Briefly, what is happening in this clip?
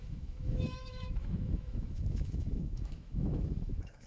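Mountain bike rolling fast over a dirt trail: wind buffeting the microphone over the rumble and rattle of tyres and frame on the ground.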